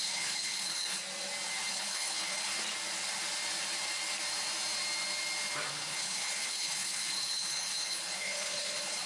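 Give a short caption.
Electric motor of a workshop power tool running steadily with a whining hum.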